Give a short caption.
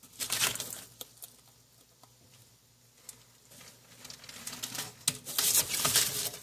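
Newspaper crinkling and pattering under a bearded dragon's claws as it scrambles across the sheets.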